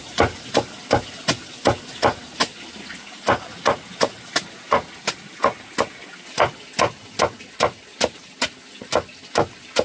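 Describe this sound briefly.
Long knife chopping banana stem on a wooden board.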